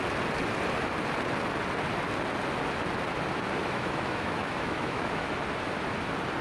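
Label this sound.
rain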